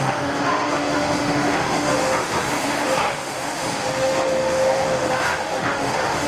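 CAT 330F hydraulic excavator running under load, its diesel engine and hydraulics giving a steady whine that rises slightly in the middle, while its concrete crusher jaw works in foundation rubble. Several sharp cracks and clatters of breaking concrete in the second half.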